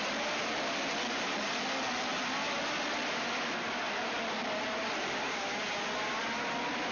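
Several midget race cars' four-cylinder engines running on a dirt track, loud and without a break, their engine notes overlapping and rising and falling as the cars go through the turn.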